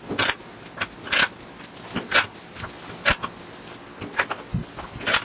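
Short metallic clinks and scrapes of steel on steel, irregular at about two a second, from a steel rod worked against a hex-ended steel part clamped in a bench vise.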